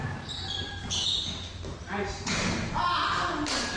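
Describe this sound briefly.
Basketball bouncing on a hard court during a pickup game, a string of irregular knocks, with players' voices calling out over it.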